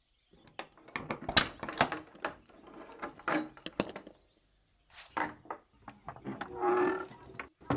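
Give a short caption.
Metal clicks and rattles of a key, lock and chain on an old wooden door.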